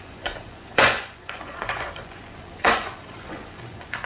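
Plastic snap-fit clips of a Lenovo ThinkPad X250's bottom cover popping free as the cover is pried open. Two sharp clicks come about one and three seconds in, with lighter ticks between them.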